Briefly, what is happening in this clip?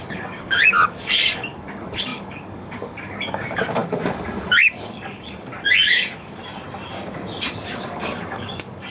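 Aviary birds, budgerigars and cockatiels, calling.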